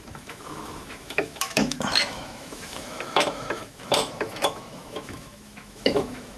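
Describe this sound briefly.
Die cutting a thread on a steel bar, the lathe headstock turned by hand against the die in its tailstock holder.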